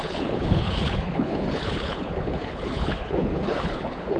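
A person wading through a shallow, rocky river, legs pushing through the current and splashing with each stride, roughly once a second. Wind buffets the microphone.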